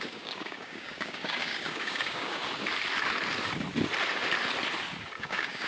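Skis sliding and scraping over snow: a steady hiss that grows louder about a second in, then swells and dips.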